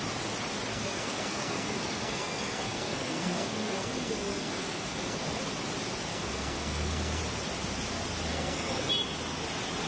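Heavy rain pouring onto a wet paved street: a dense, steady hiss. A low rumble comes in for a couple of seconds midway, and a brief knock sounds near the end.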